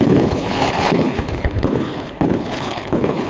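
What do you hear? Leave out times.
Aerial fireworks going off: about a dozen sharp bangs at irregular intervals, with crackling and hissing from the rocket trails and bursting stars between them.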